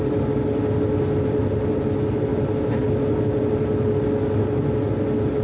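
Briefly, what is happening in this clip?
Hydrofoil's engines running steadily, a loud constant drone with a steady hum on top, over the rush of the churning wake.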